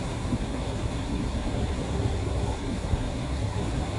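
Steady low rumble and hiss inside a vehicle's cabin, driving through heavy rain and running flood water: engine and road noise mixed with rain on the roof and windshield and tyres through the water.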